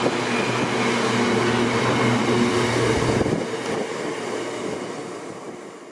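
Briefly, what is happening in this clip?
A freight train's long rake of box wagons rolls past at speed, the wheels rumbling and clattering on the rails.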